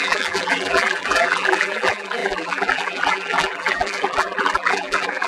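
Audience applauding: a dense, steady run of hand claps that dies away at the very end.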